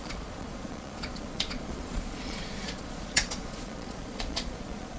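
Computer keyboard being typed on: a few irregular keystroke clicks as a word is entered.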